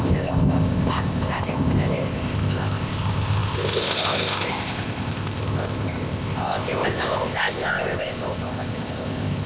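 Street traffic with a steady low engine rumble from motor vehicles, under scattered voices of people talking nearby; a short hiss about four and a half seconds in.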